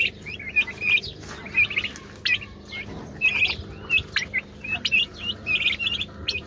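Month-old turkey poults peeping: many short, high-pitched chirps one after another.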